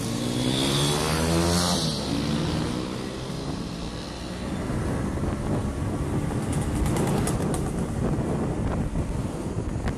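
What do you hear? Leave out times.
Vespa scooter engine running on the move.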